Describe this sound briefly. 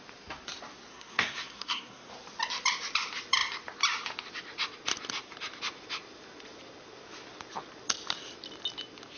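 Small Pomeranian dog's high-pitched yapping, in quick runs of several yaps with pauses between.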